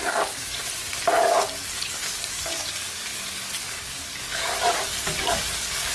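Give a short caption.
Sliced sweet peppers, onion, carrot and scotch bonnet sizzling in a little hot oil in a nonstick frying pan, stirred with a spatula.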